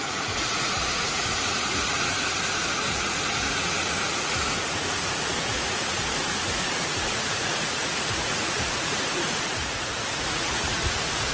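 Waterfall pouring over rock into a pool: a steady rush of falling water.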